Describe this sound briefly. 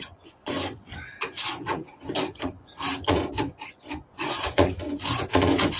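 Hand tools working metal parts of a gas boiler being stripped for scrap: rapid runs of metallic clicking and scraping in bursts, with short pauses between.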